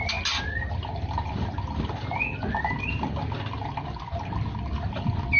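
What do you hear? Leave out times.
Female white-rumped shama calling.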